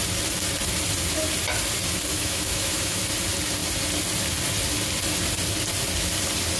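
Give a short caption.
Diced onion frying in olive oil in a pan, a steady sizzle, with a few sharp ticks scattered through it as raw beef meatballs are set into the pan.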